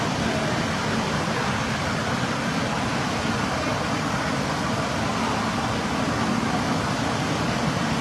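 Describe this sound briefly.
Steady rushing and splashing of water pouring from an indoor pool's overhead falling-water pipes and spouts.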